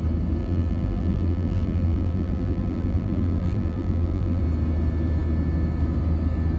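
Airliner's jet engines and rushing air heard from inside the cabin during the climb after takeoff: a loud, steady rumble with a deep hum and faint, steady whining tones above it.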